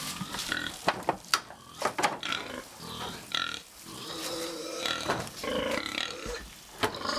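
Pigs grunting, with scattered short sharp knocks and clicks.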